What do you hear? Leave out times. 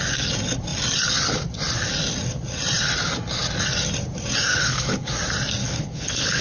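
Knife blade being stroked back and forth by hand on a wet, coarse 100/80-micron sharpening stone, making gritty scraping strokes.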